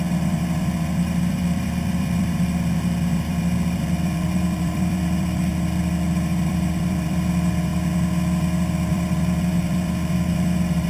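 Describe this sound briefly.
Engine and propeller of a single-engine light airplane droning steadily in flight, heard from inside the cockpit.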